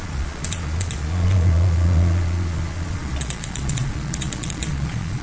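Computer keyboard and mouse clicks in small scattered clusters, over a steady low hum that swells for about a second and a half near one and a half seconds in.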